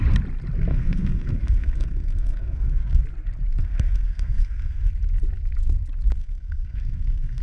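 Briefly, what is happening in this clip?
Muffled underwater sound picked up through a waterproof action-camera housing: a low rumble and sloshing of water moving around the camera.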